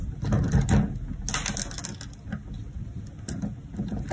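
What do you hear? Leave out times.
Plastic pony beads clicking and rattling against each other as fishing line is pulled tight through a beaded kandi cuff.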